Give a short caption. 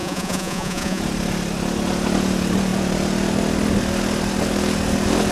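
Trail motorbike engine running at a steady pace over a rocky track.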